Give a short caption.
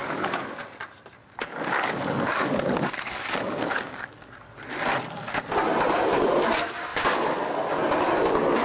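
Skateboard wheels rolling on rough asphalt with a steady grinding rumble, broken by sharp knocks of the board's deck and wheels hitting the ground.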